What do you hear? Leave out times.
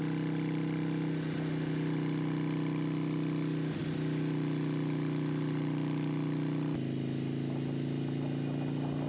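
Motorcycle engine running steadily at cruising speed.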